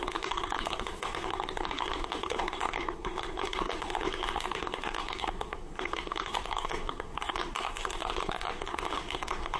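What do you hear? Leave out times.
Continuous fast typing on a TX Keyboards HJ-75 custom mechanical keyboard with lubed Gateron Yellow linear switches, PBT keycaps and an acrylic sandwich-mount case.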